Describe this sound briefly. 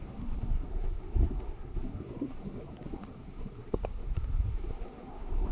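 Ocean water and surf heard underwater: a muffled low rumble that swells and ebbs with the surge.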